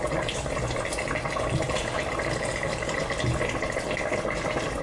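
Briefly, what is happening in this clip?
Tagine sauce with green olives simmering in the pot, bubbling with many small steady pops.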